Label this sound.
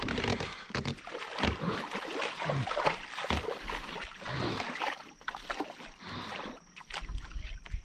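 water splashing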